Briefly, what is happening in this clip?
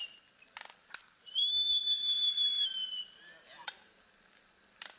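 Laysan albatrosses in a courtship dance.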